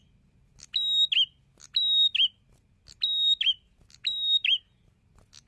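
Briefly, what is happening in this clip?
A caged tailorbird (Indonesian 'prenjak') calling loudly and persistently.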